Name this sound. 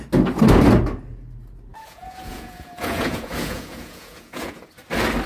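fabric handling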